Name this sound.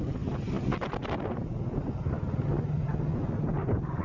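vehicle engine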